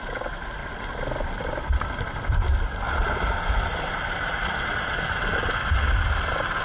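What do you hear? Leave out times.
Underwater sound through a camera housing: a scuba diver's regulator breathing.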